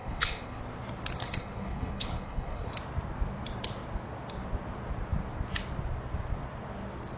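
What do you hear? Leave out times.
Miniature toy pistol being handled, its small metal parts giving irregular light clicks and taps.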